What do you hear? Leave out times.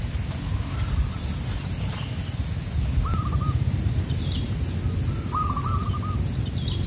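Zebra dove (perkutut) cooing.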